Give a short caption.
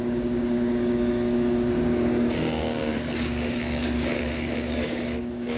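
Drill press motor running with a steady hum.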